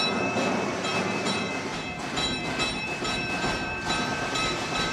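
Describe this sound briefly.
A mechanical automated orchestra machine playing: drums and cymbals strike a steady, even beat under several held pitched notes.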